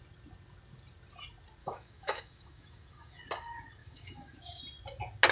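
Metal ladle clinking and scraping against a metal wok as chicken pieces are stirred: scattered sharp knocks, the loudest near the end.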